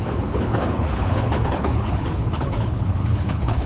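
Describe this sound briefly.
Kurobe Gorge Railway narrow-gauge trolley train running, heard from an open passenger car: a steady rumble of wheels on the rails with faint clicking from the track.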